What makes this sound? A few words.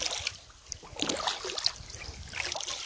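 kayak paddle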